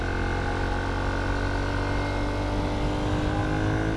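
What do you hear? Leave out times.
Ducati Monster 696 motorcycle engine running at a steady pitch under wind noise.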